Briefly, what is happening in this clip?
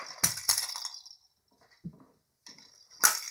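Plastic toy pieces clattering and rattling as they are handled and dropped in a hollow plastic toy bucket. The clatter comes in irregular bunches with short quiet gaps.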